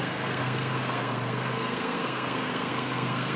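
ATV engine running steadily as the quad is ridden at low speed, with a brief dip in engine note about one and a half seconds in.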